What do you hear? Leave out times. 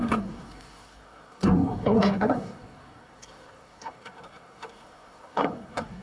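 Spanners and a tool case being handled on a steel truck bed.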